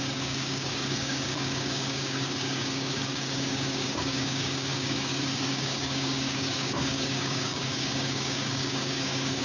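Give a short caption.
Chicken wings deep-frying in a pot of oil that is too hot: a steady, even sizzle, with a few brief taps along the way.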